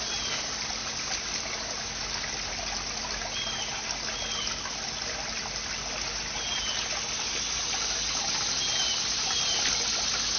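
Koi pond water trickling steadily, under a constant high hiss and a scattering of short, falling high chirps.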